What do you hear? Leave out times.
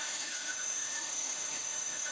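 Stone CNC router's spindle carving stone under water coolant: a steady high-pitched whine with the grinding hiss of the cut.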